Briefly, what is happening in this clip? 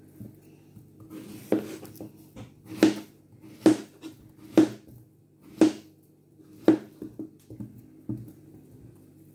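Large kitchen knife cutting peeled unripe plantain into rounds on a plastic cutting board.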